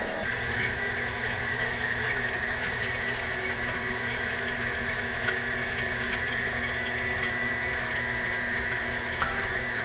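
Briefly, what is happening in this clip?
KitchenAid Heavy Duty stand mixer driving its meat-grinder attachment, a steady, loud, high-pitched motor whine as it grinds chunks of venison and pork.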